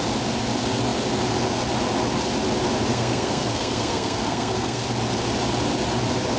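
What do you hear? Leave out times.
Steady rushing hiss of air in a car paint booth as a gravity-feed spray gun sprays paint, with a low steady hum underneath.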